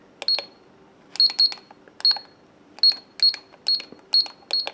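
Raymarine ST6001+ autopilot control head beeping as its keypad buttons are pressed: about nine short high beeps, each with a button click, at uneven intervals. The unit is responding to its keys again after its corroded circuit-board traces were rebuilt with magnet wire.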